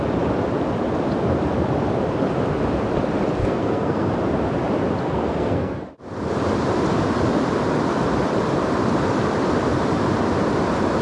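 Rushing river water running over shallow rapids, a steady rush. It cuts out for a moment about five and a half seconds in and comes straight back.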